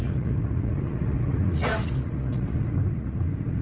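Car cabin noise while driving: a steady low rumble of engine and tyres on the road, heard from inside the moving car.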